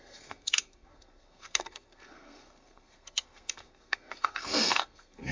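Small hand wrench clicking and clinking on a tractor battery's terminal clamp bolt as the negative cable is loosened, in short scattered clicks with a quick run of them about four seconds in. A brief louder rustle comes just before the end.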